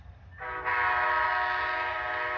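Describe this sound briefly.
Amtrak Siemens Charger locomotive's air horn sounding a multi-note chord in the grade-crossing pattern: three long blasts, one short and a final long one.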